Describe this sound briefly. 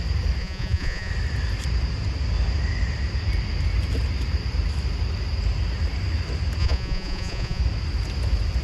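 Outdoor ambience: a steady high insect drone over a constant low rumble, with a few faint chirps and small clicks.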